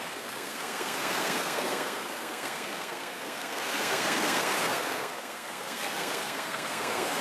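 Small lake waves breaking and washing up a sandy shore, swelling and fading every two to three seconds.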